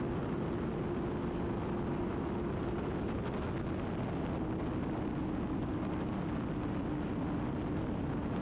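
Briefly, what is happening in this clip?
Suzuki GSX-R motorcycle cruising at a steady speed.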